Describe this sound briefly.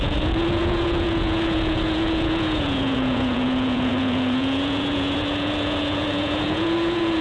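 Close-up sound of a radio-controlled L-59 jet model's motor running at taxi power: a steady drone whose pitch rises and dips as the throttle is worked.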